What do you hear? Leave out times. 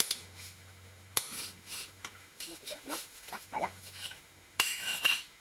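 Hand hammer striking a steel cleaver blade held in tongs on a stake anvil. A few scattered metal knocks come first.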